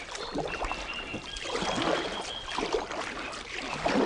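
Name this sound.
kayak paddle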